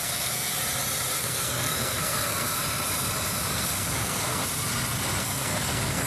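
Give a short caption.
Engine running steadily with a low hum.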